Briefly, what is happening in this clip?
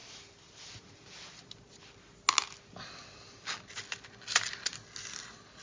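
Scattered small clicks and light rustles as spilled seed beads are picked up off a work mat by hand and dropped into a clear acetate box.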